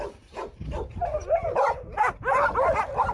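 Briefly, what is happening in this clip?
Several kennelled dogs barking over and over in short, overlapping barks.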